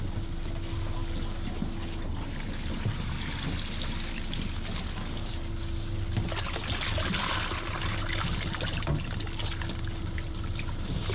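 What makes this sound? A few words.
gull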